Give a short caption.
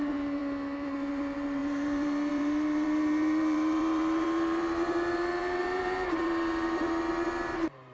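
Kawasaki Ninja ZX-6R 636 inline-four engine through its stock exhaust, running hard on the move.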